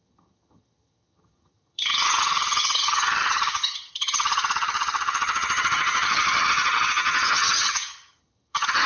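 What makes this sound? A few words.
balloon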